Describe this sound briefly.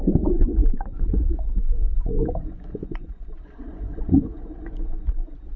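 Water sloshing and gurgling with a low rumble, as picked up by a camera in or at the water.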